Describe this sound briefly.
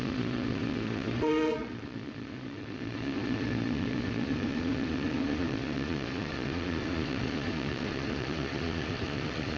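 Diesel locomotive engines running steadily with a deep, even hum during shunting.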